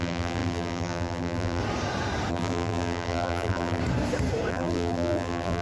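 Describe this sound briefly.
Steady low rumble from a steam-locomotive exhibit's simulated train sound, with people's voices over it.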